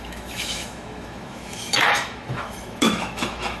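Kitchenware clattering as salt is measured into pickling brine: a measuring spoon, a glass measuring cup and a stainless steel pot clink and knock together, with a loud clatter about two seconds in and a sharper knock about a second later.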